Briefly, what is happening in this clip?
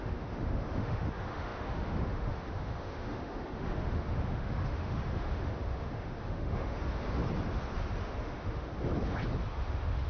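Wind buffeting the microphone over waves washing on the shore. A steady, loud rumble with no breaks.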